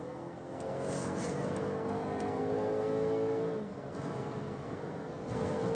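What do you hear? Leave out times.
BMW X3 xDrive30i's 2-litre four-cylinder petrol engine accelerating hard from inside the cabin, its note rising through three pulls with a drop at each upshift.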